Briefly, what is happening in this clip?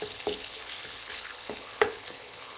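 Margarine sizzling steadily in a nonstick pan.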